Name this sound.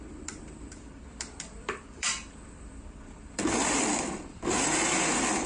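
blender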